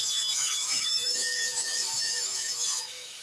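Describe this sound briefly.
Angle grinder grinding steel with a loud, steady hiss.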